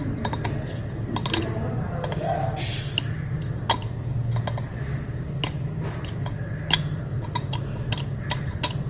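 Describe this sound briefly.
A thin metal pick scraping and clicking against a freshly cast aluminum piece as it digs mold material out of its crevices: many small irregular clicks and ticks, over a steady low hum.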